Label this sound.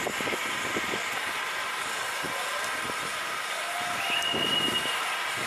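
mechanical hum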